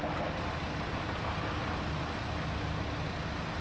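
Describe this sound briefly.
Large hydraulic excavator's diesel engine running steadily under work, with a few faint, short high-pitched sounds now and then.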